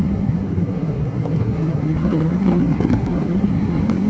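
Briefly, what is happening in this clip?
2007 MCI D4500CL coach's Caterpillar C13 ACERT diesel engine heard from on board, pulling away and accelerating.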